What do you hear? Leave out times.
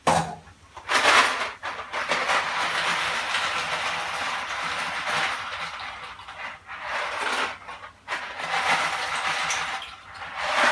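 Dry gluten-free pasta rattling against its cardboard box as it is shaken out into a pot, in long stretches with short pauses.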